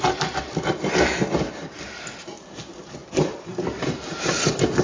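Wooden spatula scraping against a burnt-on layer of rice pudding stuck to the bottom of a stainless steel Instant Pot inner pot. It comes as a rapid, irregular scratching, with a quieter spell about two to three seconds in.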